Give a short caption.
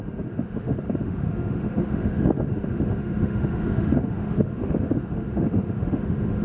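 Diesel engines of the Seastreak Commodore high-speed ferry running under way as it heads out, a steady low drone, with wind buffeting the microphone in gusts.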